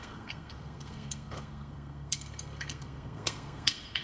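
Scattered sharp metallic clicks and clinks of hand tools and parts being worked on a Model A Ford transmission held in a bench vise, over a low steady hum.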